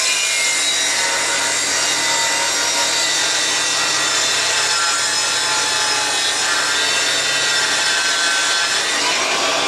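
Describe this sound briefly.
Mac Allister table saw ripping lengthwise through a bark-covered log: the motor whines steadily under heavy load while the blade chews through the wood.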